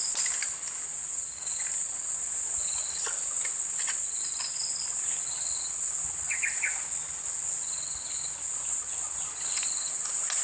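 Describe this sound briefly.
Twigs and dry stems snapping and leaves rustling as swamp undergrowth is handled by hand.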